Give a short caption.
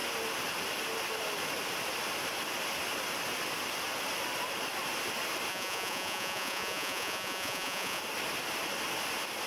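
Waterfall cascading down a rock face close by: a loud, steady, unbroken rush of falling water.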